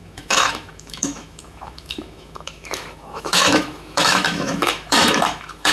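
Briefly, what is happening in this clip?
A person eating close to the microphone: biting and chewing crunchy food.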